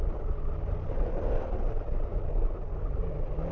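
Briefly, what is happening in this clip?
Motorcycle engine running at cruising speed, its pitch rising and falling with the throttle, under a steady rumble of wind buffeting the microphone.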